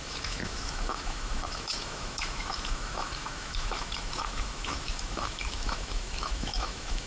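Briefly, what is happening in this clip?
Close-miked mouth sounds of chewing fufu with peanut soup eaten by hand: many short, scattered clicks and smacks.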